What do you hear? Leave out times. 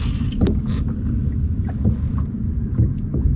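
Low steady rumble on the deck of a bass boat, with scattered light clicks and taps from the anglers' fishing tackle and footing as they cast and reel.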